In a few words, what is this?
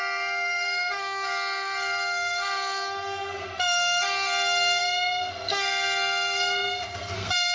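train horn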